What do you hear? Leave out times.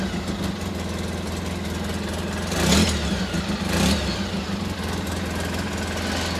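A 2008 Polaris RZR 800 engine idles steadily, with about nine short throttle blips.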